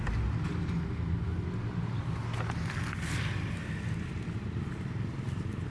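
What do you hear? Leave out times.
Steady low rumble of a running motor vehicle.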